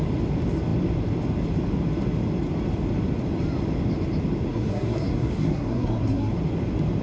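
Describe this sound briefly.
Steady cabin noise inside an Airbus A320-family airliner on final approach with flaps extended: a continuous low roar of engines and rushing air, with no distinct events.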